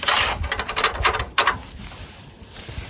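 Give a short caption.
Metal Japanese hot water bottle (yutanpo) being set down and shifted on the metal grate of a portable gas cassette stove: a series of separate knocks, taps and clinks.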